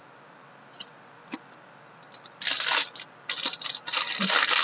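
Foil wrapper of a hockey card pack being torn open and crinkled. A short burst of crackling comes about two and a half seconds in, then a longer, louder run of crinkling from about three and a half seconds on. Before that there are only a few faint clicks.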